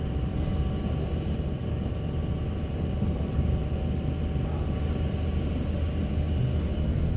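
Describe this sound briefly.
Red Set F1, a heritage single-deck Sydney electric suburban train, running along the line: a steady low rumble of the carriage on the track.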